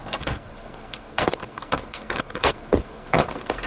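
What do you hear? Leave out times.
Blush compacts clicking and clacking against each other and against a clear acrylic drawer as they are set back in one at a time, in a run of sharp, irregular knocks.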